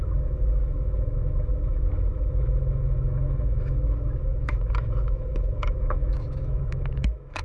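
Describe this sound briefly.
Small boat's motor running steadily, a low rumble with a constant hum.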